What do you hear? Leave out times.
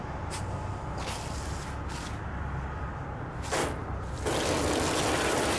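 Garden hose spray nozzle spraying water onto a pile of freshly dug potatoes in a plastic tub. A couple of short squirts come first.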